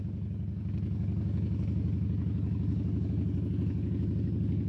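Cruiser motorcycle engine running steadily, an even rhythmic beat with no revving.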